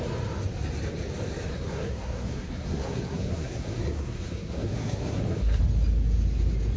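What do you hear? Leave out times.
Steel-wheeled freight gondola cars rolling past on jointed track in a continuous low rumble.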